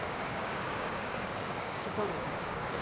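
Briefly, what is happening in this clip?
Steady rush of glacial meltwater: the Ganga (Bhagirathi) river pouring out from under the Gaumukh glacier snout.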